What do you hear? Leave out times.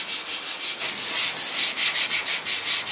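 A cloth rag rubbed by a gloved hand over Baltic birch plywood, wiping on finish.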